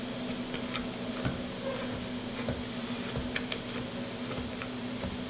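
Scattered small clicks and taps of hands handling an FPV patch antenna and tightening its mounting nut on the drone frame, over a steady low background hum.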